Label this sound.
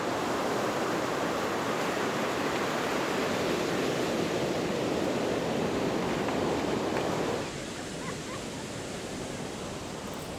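ocean waves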